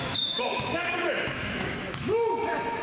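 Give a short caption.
Basketball being dribbled on a hardwood gym floor, with sneakers squeaking and children's voices shouting across the court, all echoing in the gymnasium.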